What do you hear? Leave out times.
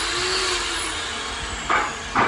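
A power tool running in a workshop.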